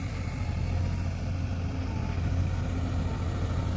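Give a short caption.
JCB 3DX backhoe loader's diesel engine running steadily under load as the front loader bucket pushes and levels soil.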